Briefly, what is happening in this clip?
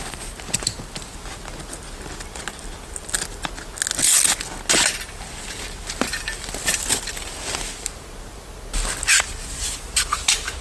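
Handling noises of outdoor gear: scattered rustles, clicks and light knocks.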